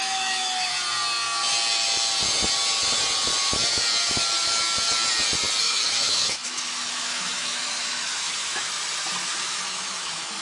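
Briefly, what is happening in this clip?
Angle grinder with a cut-off wheel cutting through flat steel bar.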